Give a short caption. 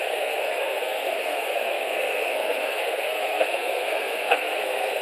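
Steady hiss on an outdoor nest-camera microphone.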